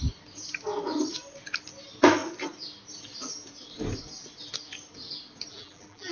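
Crisp grilled water snake being torn apart and chewed: scattered sharp cracks and crunches, the loudest about two seconds in, over a run of short high chirps.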